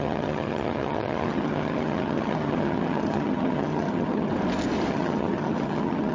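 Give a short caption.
Steady road and engine noise heard inside a moving car's cabin at highway speed.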